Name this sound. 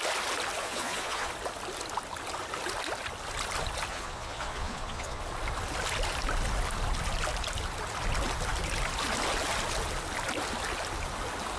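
waves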